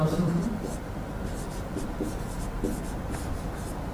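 Marker writing on a whiteboard: a run of short, separate strokes as Devanagari letters are drawn, with a man's voice briefly near the start.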